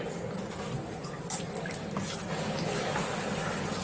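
A spoon stirring thick spinach ghavne batter in a metal bowl: wet squelching and sloshing, with a sharp click of the spoon against the bowl about one and a half seconds in.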